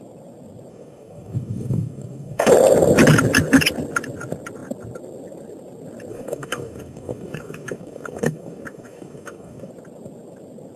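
Rifle shots: a sudden loud report about two and a half seconds in, followed by several more sharp cracks within the next second and a half, then dying away with a few faint knocks. A duller thump comes about a second before the first shot.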